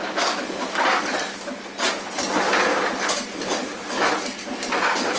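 Plastic toddler push walker rolling and rattling across a vinyl floor, with uneven clacks about once a second.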